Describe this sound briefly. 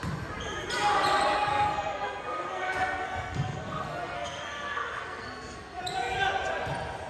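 Volleyball game in a reverberant gymnasium.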